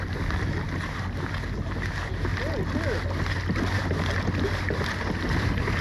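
Kayak under way on calm water: a steady low hum and wash, with wind on the microphone.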